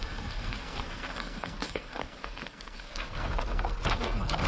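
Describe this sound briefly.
Mountain bike moving over rough, rocky ground: a dense crackle of small clicks and rattles over a steady low rumble.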